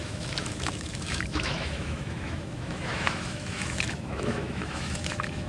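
Dry red dirt crumbling in the hands and trickling into a basin of water, then hands splashing and sloshing through the muddy water, with scattered crackles and splashes over a steady low rumble.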